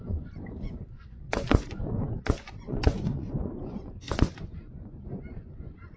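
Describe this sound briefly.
Snow geese calling continuously in a dense chorus of honks.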